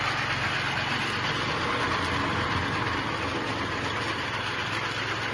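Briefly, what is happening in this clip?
Cashew-apple separating machine running steadily, driven by its 6 HP kerosene/petrol engine.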